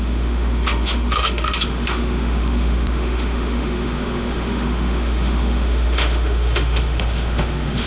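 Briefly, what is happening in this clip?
Cookware and utensils being handled during cooking: scattered clinks and knocks of metal and dishes over a steady low hum.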